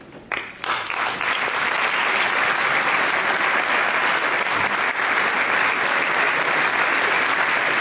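Audience applause breaking out suddenly about half a second in, then continuing steadily.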